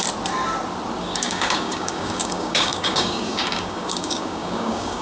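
Light clicks and taps from a soldering iron handle and its tip cartridges being handled on the bench while a tip is swapped. The clicks are scattered and irregular, and the sharpest comes about halfway through.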